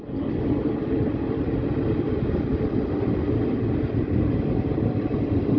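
ICF passenger coaches of an Indian express train rolling slowly into a station, the wheels and running gear giving a steady rumble heard from the open coach doorway. The sound breaks off briefly at the very start, then runs on evenly.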